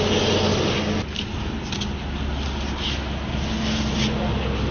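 A few faint rustles and taps from a small monkey clambering over coiled rope and plastic tubing, over a steady low background hum that drops lower about a second in.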